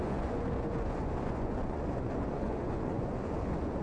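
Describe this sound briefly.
Motorcycle riding at a steady speed: the engine runs with a steady whine, under a loud, continuous rush of wind and road noise.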